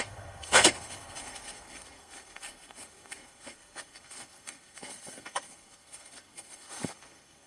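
Hands working parts on a scooter frame: faint scattered clicks, taps and rubbing, with one sharper knock about half a second in.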